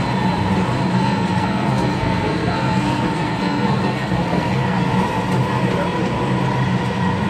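Dubai Metro train running at speed, heard from inside the carriage: a steady rumble with a thin, constant whine.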